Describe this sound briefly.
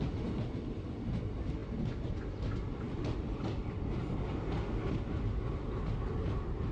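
Passenger train running along the track, heard on board: a steady rumble, with the wheels clicking over rail joints.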